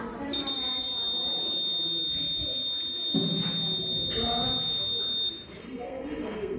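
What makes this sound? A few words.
buzzer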